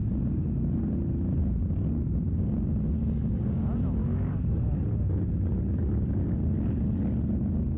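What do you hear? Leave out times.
ATV engines running and revving in thick mud, a loud low engine sound that rises and falls in pitch as the riders work the throttle.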